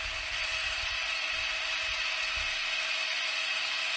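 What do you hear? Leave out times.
Zimo sound decoder in a TT-scale class 131 'Ludmilla' model diesel locomotive playing its diesel engine sound through the model's small speaker.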